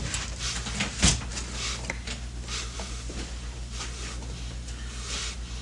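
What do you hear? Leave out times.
A woman's shaky, sobbing breaths, one after another.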